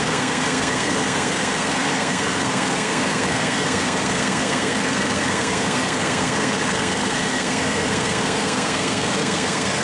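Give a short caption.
High-speed braiding machines running at full speed: a loud, steady mechanical din from the bobbin carriers circling the braiding deck, with a faint steady high whine.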